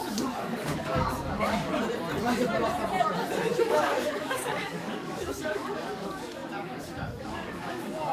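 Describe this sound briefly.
Indistinct chatter of a small group of people talking over one another in a room, with no clear words.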